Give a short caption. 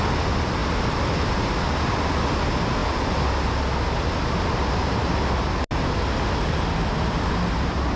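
Steady road and engine noise of a car driving through a road tunnel.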